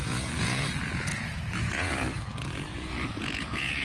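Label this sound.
motorcycle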